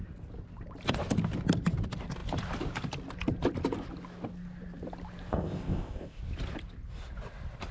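A freshly caught speckled trout thrashing on a plastic kayak while being handled: a quick run of knocks and slaps against the hull for a few seconds, then scattered knocks, with wind rumbling on the microphone.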